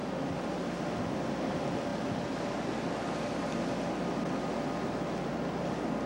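Sea water washing and splashing steadily along a cargo ship's steel hull, over the constant drone of the ship's engine.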